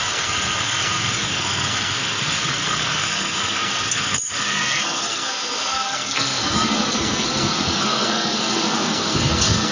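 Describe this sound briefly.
Small horizontal milling machine running, its disc cutter machining the side-lock slot of a steel surgical forceps. A steady mechanical whine and hum.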